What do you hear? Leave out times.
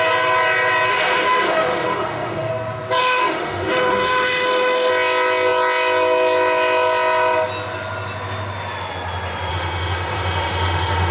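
Diesel locomotive air horn on an approaching Maryland Midland EMD SD40-2 sounding the grade-crossing signal: two long blasts, a short one, and a final long one. After the horn stops, the low rumble of the locomotives' EMD two-stroke diesel engines grows louder as they arrive.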